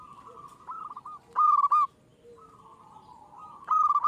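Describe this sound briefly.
Zebra dove (perkutut) cooing.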